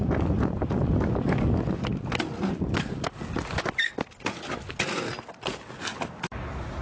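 BMX bike rolling on concrete: a low rumble of tyres on the pavement with many sharp clicks and knocks from the bike as it is hopped and pivoted. About six seconds in this cuts off suddenly and gives way to a steady low hum.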